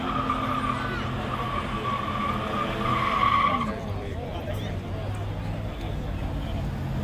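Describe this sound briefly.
Burnout: tyres squealing steadily over a revving car engine.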